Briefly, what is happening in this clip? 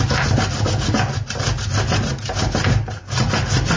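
A zucchini grated on a stainless steel box grater over a wooden cutting board: rapid rasping scrapes, stroke after stroke, in long runs broken by short pauses.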